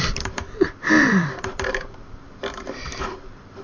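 A man's short wordless groans falling in pitch, one at the start and a longer one about a second in, over scattered computer keyboard and mouse clicks.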